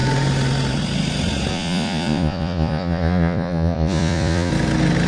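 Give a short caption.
Harbor Freight portable bandsaw mill's gas engine running steadily at throttle while its band blade rips a fence picket off the cant.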